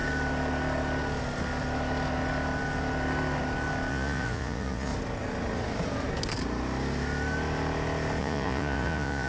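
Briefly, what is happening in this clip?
ATV engine running under throttle at a steady pitch, with a thin high whine on top. The throttle is eased off and reopened several times, the engine note dipping and coming back each time.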